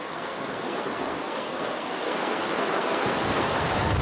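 Fast river current rushing over a rocky riffle, a steady hiss that slowly grows louder. Low rumbling joins in from about three seconds in.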